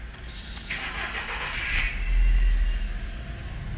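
Fiat Linea car engine started by the key: the starter cranks and the engine catches about two seconds in, running up loudly before easing toward idle.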